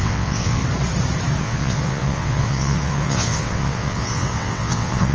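Steady low rumble and hiss of background noise, with a few faint short high chirps and soft clicks.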